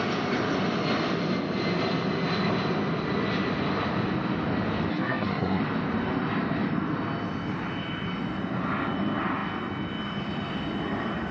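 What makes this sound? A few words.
jet airliner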